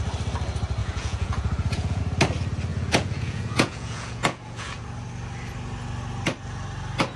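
Small motorcycle engine idling with a fast, even pulse that settles into a steadier hum. About two seconds in, six sharp knocks come at uneven spacing.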